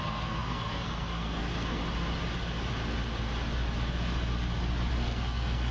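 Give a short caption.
Cessna 172P's four-cylinder Lycoming engine and propeller running steadily on final approach, heard inside the cabin with the rush of airflow; the drone and hum hold an even level throughout.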